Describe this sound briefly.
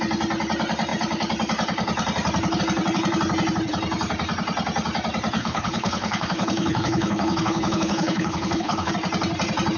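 Engine of a motorized outrigger fishing boat running steadily while the boat is underway, a rapid, even engine beat with a low drone.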